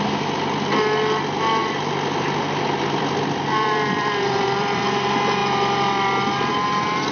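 New Holland compact tractor's diesel engine running steadily as it drives. Twice a drawn-out high tone sounds over it, short about a second in, then longer from about four seconds in, sagging slightly in pitch.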